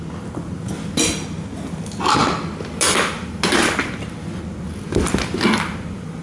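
Black Altercore combat boots treading on the flattened scraps of a tin toy car on a wooden board: about six short metallic crunches and clinks, the loudest a couple of seconds in.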